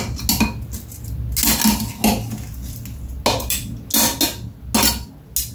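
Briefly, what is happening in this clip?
Metal kitchen tongs tossing chunks of fruit in a ceramic pot, giving irregular sharp clinks against the pot.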